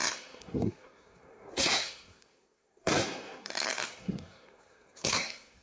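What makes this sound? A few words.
fireworks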